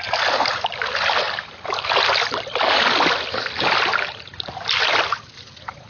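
Shallow water splashing and sloshing in a series of bursts, about one a second, as bare feet kick and wade through it; it dies down near the end.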